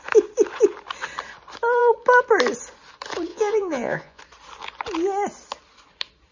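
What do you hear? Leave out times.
Clear plastic cone collar crinkling and clicking as it is handled and worked open to come off a puppy's neck.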